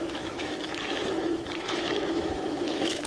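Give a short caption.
Bicycle being ridden: a steady rolling hum from the tyres with wind noise, and a few short rattles and clicks from the bike.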